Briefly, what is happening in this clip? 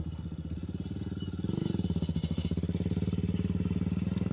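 150 cc Yamaha TTR mini dirt bike fitted with an aftermarket sport exhaust, ridden hard: the engine note climbs and falls repeatedly as the throttle is opened and closed.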